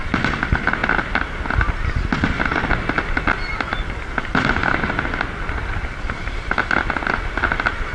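Aerial fireworks bursting overhead: sharp bangs every second or two, with a steady crackling of the shells between them.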